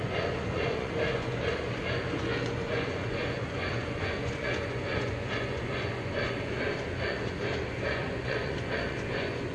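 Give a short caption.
O-gauge model train rolling along three-rail track, its wheels running with a steady, even clicking over the rail joints over a continuous rumble and hum.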